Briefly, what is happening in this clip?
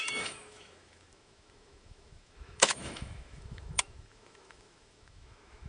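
M+M M10-762 AK-pattern rifle (FA Cugir, 7.62x39) firing single semi-automatic shots.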